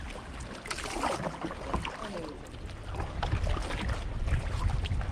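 Kayak paddling on calm river water: paddle blades splashing and dripping, with water lapping against the hull and a low steady rumble.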